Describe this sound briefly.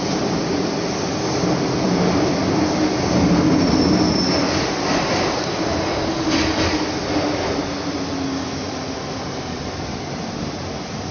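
MTR M-Train electric metro car running through a tunnel, heard from inside the car: a steady rumble of wheels on rail with a humming traction motor.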